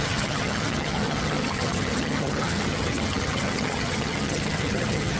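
Floodwater rushing across paving and spilling over a stone ledge in a steady loud rush, with small splashes scattered through it.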